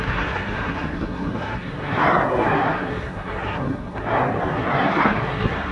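Wind rushing over the microphone of a paraglider in flight, swelling louder twice, about two and four and a half seconds in.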